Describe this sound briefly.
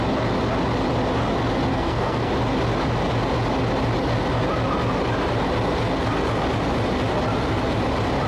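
WDM3D diesel-electric locomotive's ALCO-type 16-cylinder diesel engine running loud and steady as it pulls out and passes close by.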